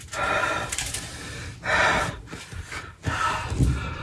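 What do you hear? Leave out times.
A man breathing hard through an open mouth, about five noisy breaths in and out, from the burn of extremely hot chili jerky.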